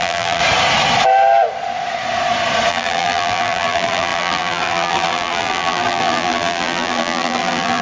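LNER A4 Pacific No. 60007 Sir Nigel Gresley's chime whistle sounding a steady note that ends with a short falling pitch about a second in. The locomotive's steam then carries on as an even hiss as it moves off.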